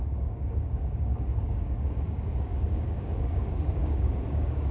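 Low, steady engine rumble of a diesel locomotive approaching from a distance.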